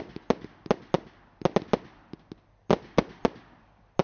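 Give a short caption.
Wolff Extrema multi-shot consumer firework firing.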